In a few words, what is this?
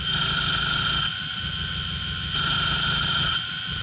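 CNC mill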